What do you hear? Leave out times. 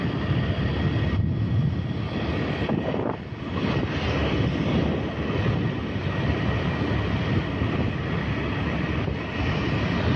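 Steady rumble of a motorbike being ridden along a street: its engine running at an even pace, mixed with wind and road noise. A faint steady high tone runs under it.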